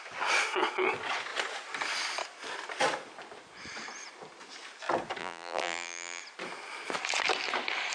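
Footsteps on a wooden boardwalk and wooden stairs: a few irregular knocks, the loudest about half a second in, with faint high squeaks near the middle.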